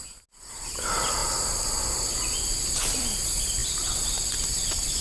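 Steady high-pitched insect chorus of crickets or cicadas shrilling on several pitches at once. The sound drops out briefly just under half a second in, and there is one sharp click about two and a half seconds in.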